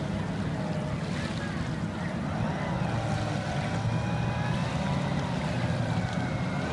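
Outboard engines of small racing hydroplanes running at speed across the lake: a high whine that wavers up and down in pitch over a low hum, slowly getting louder toward the end.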